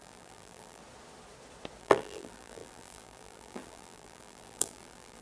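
A few sharp clicks and knocks from handling a small circuit board with a plastic battery box: the loudest knock, about two seconds in, as it is set down on a wooden tabletop, then smaller clicks as fingers work at the battery-box end.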